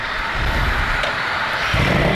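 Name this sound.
motorcycle engine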